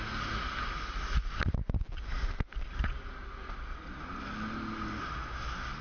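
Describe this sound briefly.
Jet ski engine running under way, its pitch rising and falling as the throttle changes, with wind on the craft-mounted microphone and rushing water.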